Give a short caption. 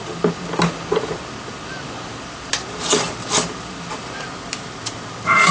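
Scattered small clicks and knocks of hands handling a bullet connector and soldering tools on a workbench.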